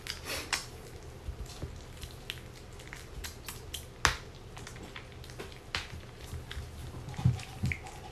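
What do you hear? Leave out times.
A kitten eating wet cat food from a small dish.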